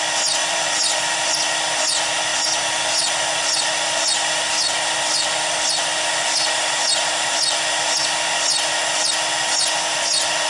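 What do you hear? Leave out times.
CNC router spindle running steadily while a 1/8-inch upcut ball nose bit drills peg holes in a walnut cribbage board, each hole plunged straight in one pass with no pecking.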